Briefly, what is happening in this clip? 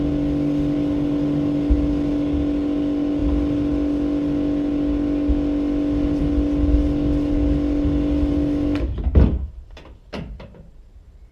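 Electric pressure washer's motor and pump running with a steady hum while the lance sprays inside a plastic IBC tank.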